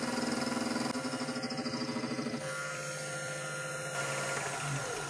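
Mini mill spindle motor running steadily while an end mill takes a final finishing pass, milling a flat onto a round steel rod. Near the end the spindle is switched off and winds down with a falling pitch.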